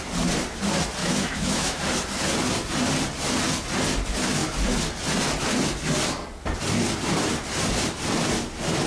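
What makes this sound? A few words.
paint roller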